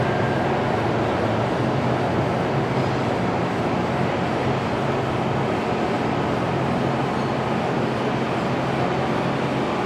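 Virginia Railway Express commuter train rolling away from the station: a steady rumble of wheels on rail with a low drone that fades near the end.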